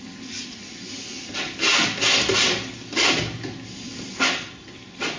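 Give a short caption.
Metal painting knife spreading oil paint across a stretched cotton canvas: a series of irregular scratchy strokes.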